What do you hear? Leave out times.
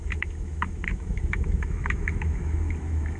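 Creek water heard through a submerged camera.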